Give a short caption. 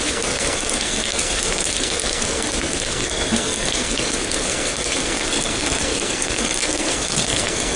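Steady rain pattering, a dense even hiss of fine drops.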